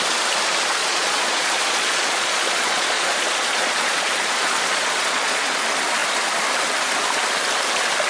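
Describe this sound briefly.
Río Ebrón's water rushing steadily.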